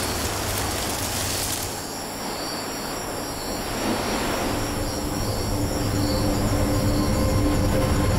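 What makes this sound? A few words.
insects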